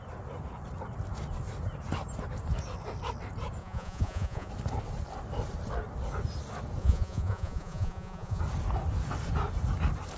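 German Shepherd dogs panting as they play, with scattered small clicks and scuffs and a steady low rumble.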